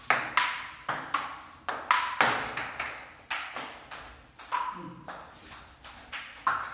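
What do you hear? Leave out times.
Table tennis rally.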